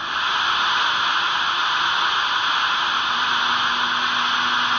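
Model steam locomotive's sound decoder giving a steady hiss of steam through its small loudspeaker as the train sets off. The hiss comes on suddenly, and a low steady hum joins about three seconds in.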